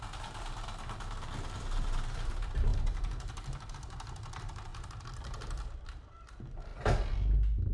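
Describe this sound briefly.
Somfy Dexxo Pro chain-drive garage door opener starting and running.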